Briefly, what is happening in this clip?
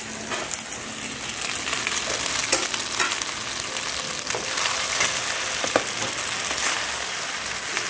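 Tomato-vegetable sauce sizzling in a nonstick wok as boiled penne is tipped in and stirred with a spatula. The sizzle grows louder, with scattered sharp clicks as it is stirred.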